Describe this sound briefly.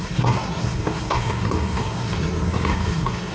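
Tennis ball being struck by rackets and bouncing on a hard court during a practice rally: a series of sharp pops at irregular intervals.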